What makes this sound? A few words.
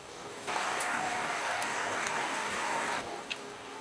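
food crunching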